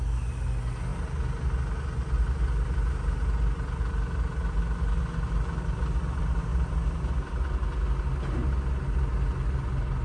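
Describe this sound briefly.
Telehandler's engine running steadily under load while lifting a heavy monster truck, heard from inside the cab.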